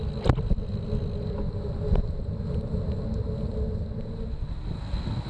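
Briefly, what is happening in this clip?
Wind rushing over the microphone and tyre noise from a bicycle riding on a wet path.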